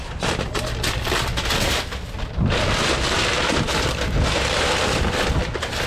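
Paper hot dog wrappers and a brown paper bag crinkling and rustling as wrapped hot dogs are bagged by hand, with a few sharper taps of handling along the way.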